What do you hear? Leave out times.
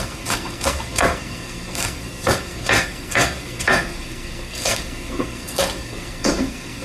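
Kitchen knife slicing a green chili pepper on a plastic cutting board: a string of irregular sharp knocks.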